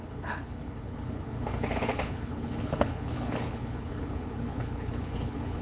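A paper picture book being handled and its pages moved: a couple of brief paper rustles and one sharp tap about two and a half seconds in, over a steady low room hum.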